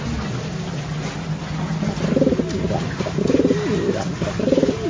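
Domestic pigeon cooing in a loft cage: three rolling coos, each rising and falling in pitch, about a second apart, starting about two seconds in.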